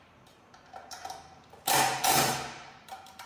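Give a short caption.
Cordless power driver run in short bursts, driving screws into a ceiling fan's hub.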